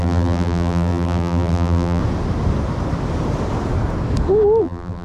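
Surf washing steadily over a rocky shore, with wind on the microphone. Near the end there is a click and then a brief vocal sound.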